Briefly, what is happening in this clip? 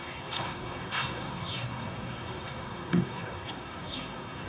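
An old saloon car's engine.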